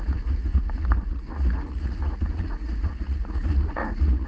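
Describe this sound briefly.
Wind buffeting the microphone of a camera on a windsurf boom, over the steady rush and slap of water against the windsurf board as it sails fast across chop.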